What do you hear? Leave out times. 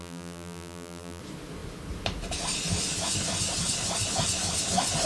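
A 3D-printed master die being wet-sanded in circles on wet 600-grit wet/dry sandpaper over glass, heard as a steady, faint, scratchy hiss.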